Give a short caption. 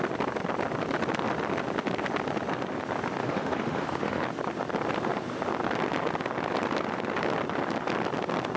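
Motorcycle engine heard from the bike itself, with wind rushing over the microphone.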